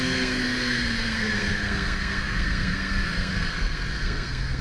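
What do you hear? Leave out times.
Snowmobile engine running under way.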